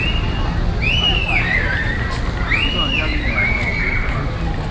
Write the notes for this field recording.
In the Plaza, Holiday Many tourists, Very hot weather